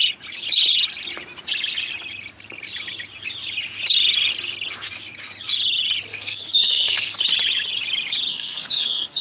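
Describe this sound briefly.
A flock of budgerigars chattering: a dense, unbroken stream of short high chirps and warbles from many birds at once.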